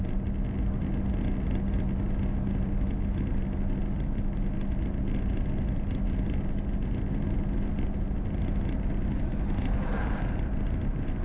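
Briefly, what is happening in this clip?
Steady road noise from inside a moving car: tyre and engine drone with a constant low hum.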